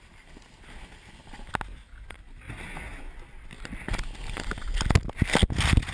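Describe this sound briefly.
Snowboard riding through deep powder, picked up by a handheld action camera's microphone.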